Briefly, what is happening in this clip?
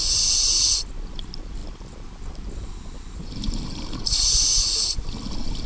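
A scuba diver breathing through a regulator underwater.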